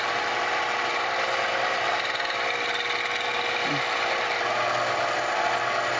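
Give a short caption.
Microlux 7x14 mini lathe running with its spindle turning aluminium bar stock while a 17/64-inch drill in the tailstock chuck cuts a pilot hole: a steady motor tone over the hiss of the cut.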